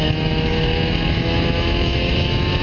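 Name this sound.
race car engine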